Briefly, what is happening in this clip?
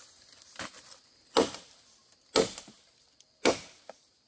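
Wood being chopped with a blade.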